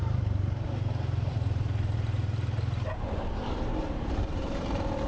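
Yamaha Sniper 150 motorcycle's single-cylinder four-stroke engine running while riding, heard together with road and wind noise. The sound changes about two and a half seconds in, as the low steady drone gives way to a higher hum.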